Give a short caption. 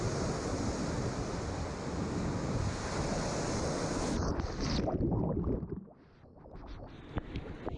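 Class IV whitewater rapids rushing and splashing over and around an inflatable packraft, a steady, loud roar of churning water with wind buffeting the microphone.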